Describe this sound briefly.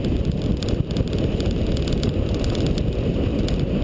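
Nissan GU Patrol with its TB45 straight-six petrol engine driving on a dirt forest track.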